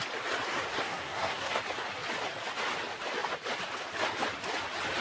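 Small waves washing gently onto a sand-and-shingle beach: a steady soft hiss with faint crackles.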